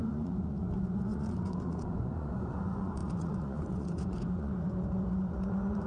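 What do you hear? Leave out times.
Car engine and road noise inside the cabin while driving.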